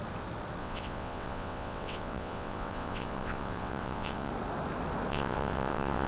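Steady road noise while walking with a body-worn camera, with a light click about once half a second in time with the stride over a fast, even, high-pitched ticking. A vehicle grows louder near the end.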